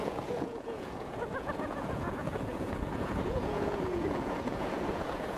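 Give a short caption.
Steady rushing, scraping noise of a ride down a snow slide run.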